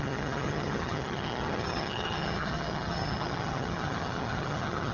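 Steady background rumble of road traffic, with faint short high tones about two seconds in.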